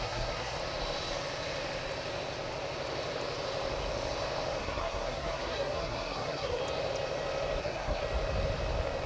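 Boeing 767 jet engines running at taxi power as the airliner rolls along the taxiway, heard at a distance as a steady hum with a faint high whine over a low rumble.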